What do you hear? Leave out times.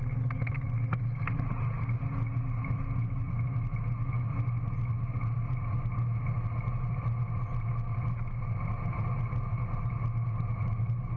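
Steady droning hum of a Scott dual-suspension bike's rear tyre rolling fast on asphalt, close to the rear-mounted microphone.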